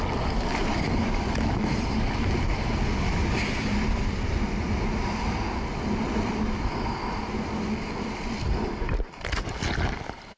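Water rushing and splashing around a surfboard moving through the sea, with wind on the microphone. Near the end come several heavy splashes of water over the camera, then a sudden cut to quieter surf on the shore.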